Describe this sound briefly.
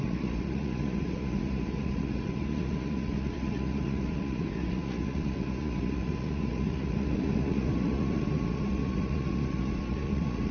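Cabin noise inside a Boeing 737-800 taxiing: the CFM56-7B engines' steady low rumble.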